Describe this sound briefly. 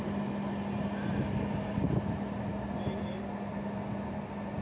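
A steady engine hum with a strong low drone over street noise.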